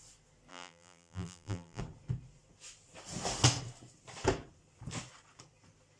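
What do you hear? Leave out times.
A large leather hide shifted and smoothed flat by hand on a wooden table: irregular rustles and soft thumps.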